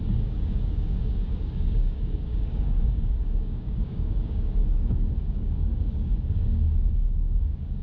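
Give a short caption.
Steady low road rumble and tyre noise of an electric Chevrolet Bolt driving on wet city streets in light rain.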